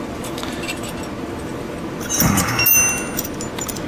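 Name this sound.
rifle bolt parts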